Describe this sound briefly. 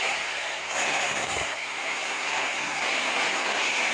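Corded electric drill boring holes into a plastered masonry wall at floor level. It runs in long stretches, with a few short pauses where the motor slows and spins back up as the bit is moved to the next hole.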